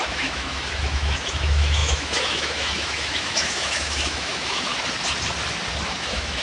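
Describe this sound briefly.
Steady trickling, rain-like water noise with scattered faint ticks, over a patchy low rumble.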